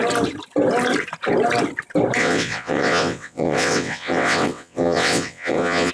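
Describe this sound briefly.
Brastemp 15 kg top-load washing machine agitating a wet queen-size bedspread on its Turbo wash setting: water and fabric sloshing in quick, regular back-and-forth surges as the wash plate reverses.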